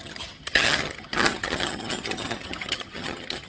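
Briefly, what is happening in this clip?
Hands rummaging through loose metal hardware: a rapid clatter of clicks and rattles.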